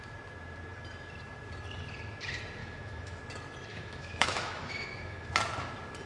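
Two sharp knocks about a second apart, ringing on in a large sports hall, over a steady faint whine and low hum of the hall.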